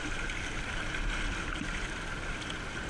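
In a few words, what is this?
river water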